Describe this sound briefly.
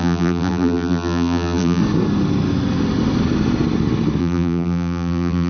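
Motorcycle engine heard from the rider's own bike.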